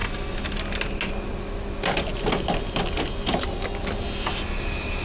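Toshiba M751 VCR's tape mechanism clicking and clattering irregularly for a few seconds, over a steady low hum.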